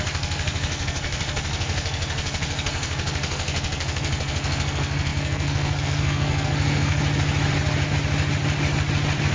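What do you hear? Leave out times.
Sawmill log band saw running and cutting along a log.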